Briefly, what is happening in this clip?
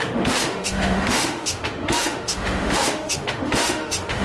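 Large old medium-compression (hot-bulb type) stationary oil engine running: a fast even clatter from its valve gear, with occasional deeper thuds. At this load it needs a flame heating its ignition chamber to keep firing.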